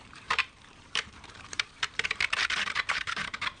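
Metal Beyblade top spinning in a plastic stadium with a few separate clicks, then a run of rapid clicking from about halfway through to near the end.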